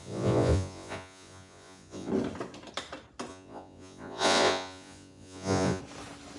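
Handling noises from fitting a cold-therapy wrap and its hose on a leg: soft rustles and bumps, with one sharp knock about four seconds in, the loudest sound.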